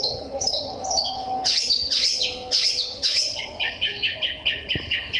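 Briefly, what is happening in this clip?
Caged long-tailed shrike (cendet) singing a fast, unbroken run of short high chirps and quick trills, mimicking the chirping of a Eurasian tree sparrow.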